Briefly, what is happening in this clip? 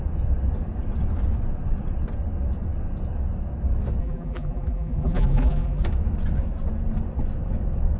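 Volvo FH truck on the move: a steady diesel engine drone and road rumble.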